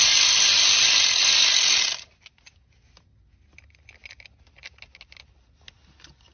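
A power tool's motor runs steadily, having just spun up, and cuts off about two seconds in, running in the fuel pump's mounting bolts. Faint scattered clicks and taps of tools being handled follow.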